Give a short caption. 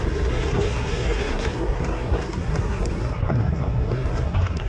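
Wind rushing and buffeting over an action camera's microphone as it moves along on a Onewheel electric board, mixed with tyre hiss on rain-wet pavement. A faint steady hum comes and goes, and there are a few short clicks.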